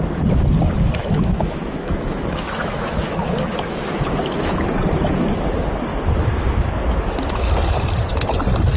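Wind gusting on the microphone over choppy sea waves splashing and lapping close by. The low wind rumble is heaviest just after the start and again near the end.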